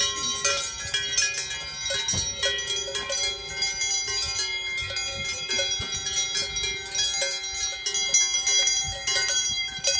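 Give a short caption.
Cowbells on a herd of dairy cows clanging and ringing continuously as the cows run out onto pasture, growing fainter as the herd moves off.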